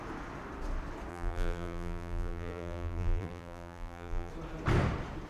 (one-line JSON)
{"title": "leipzig lindenau, guthsmuthsstraße", "date": "2011-08-31 17:30:00", "description": "In der guthsmuthsstraße, aufgenommen vom autodach aus auf dem parkplatz am straßenrand. anwohner und autos.", "latitude": "51.33", "longitude": "12.33", "altitude": "116", "timezone": "Europe/Berlin"}